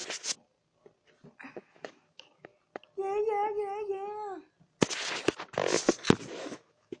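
A child's voice: a long, wavering "yeah" in the middle, between loud noisy bursts close to the microphone, the loudest just after it.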